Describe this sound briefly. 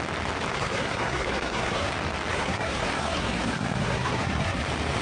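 Steady rain falling, an even hiss that holds at the same level throughout.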